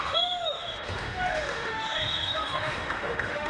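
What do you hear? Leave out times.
Indoor volleyball gym sound: players calling out and chatting, with volleyball hits and bounces on the court and short high-pitched squeaks, all echoing in a large hall.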